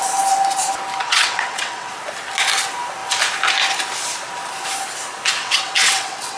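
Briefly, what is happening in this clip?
Foil-lined paper wrapper of a block of butter crinkling and rustling in short strokes as it is peeled open, about nine in all, over a faint steady two-tone hum.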